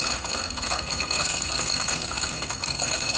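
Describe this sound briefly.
Rapid light metallic clicking and clinking of long steel bolts, nuts and washers being unscrewed and handled by hand, freeing a 3D-printed seal-installer cup from the engine's front cover.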